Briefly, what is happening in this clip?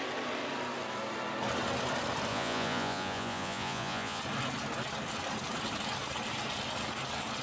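Drag-racing car engines at the starting line. One car launches.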